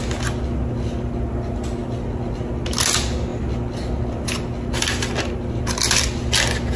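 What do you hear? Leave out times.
Kitchen food-prep handling: a few light clicks and taps.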